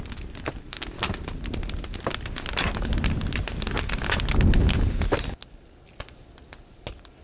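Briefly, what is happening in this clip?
Wood campfire crackling and popping with irregular sharp snaps.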